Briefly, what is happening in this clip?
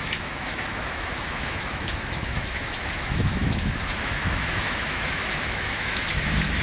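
Heavy thunderstorm downpour hissing steadily, with thunder rumbling low.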